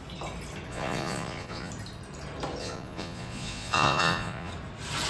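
Crockery handling and a little water as dried red chillies and whole spices are put into a bowl of water to soak. Faint clinks and trickling are followed by a sudden, louder clatter about three and a half seconds in.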